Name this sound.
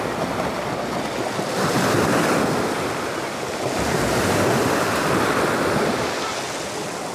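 sea waves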